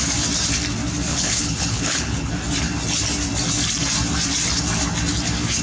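Dry fallen leaves crackling and rustling in short, irregular crunches as macaques scuffle and move over them, over a steady low hum.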